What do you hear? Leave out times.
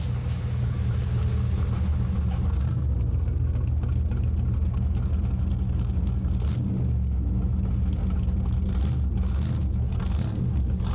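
Classic American car's V8 engine running close by with a deep, steady low rumble.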